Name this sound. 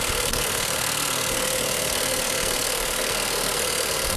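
impact wrench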